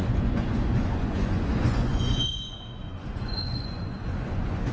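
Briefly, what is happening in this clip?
A CSX train's cars rolling steadily past, a continuous rumble and clatter of wheels on rail.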